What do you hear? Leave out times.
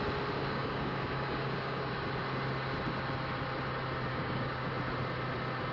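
Motorcycle engine running steadily at cruising speed over a continuous rush of riding noise.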